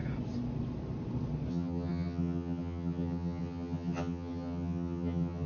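Steady low hum of refrigerated freezer display cases, with one sharp click about three and a half seconds in.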